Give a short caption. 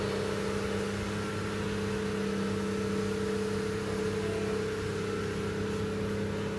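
Liebherr 952 crawler excavator's diesel engine running steadily under working load, its pitch dipping and rising slightly as the machine digs and swings.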